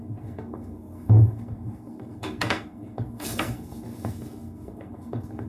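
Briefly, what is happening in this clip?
Scattered clicks and knocks of a handheld vacuum cleaner's plastic housing being handled and fitted back together.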